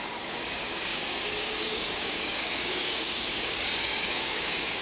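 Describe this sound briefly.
Steady machinery noise in an industrial robot workshop.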